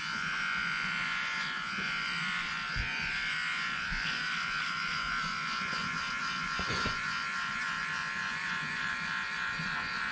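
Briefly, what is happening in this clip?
Cheap cordless dog grooming clipper buzzing steadily as it trims beard and stubble on the face and neck.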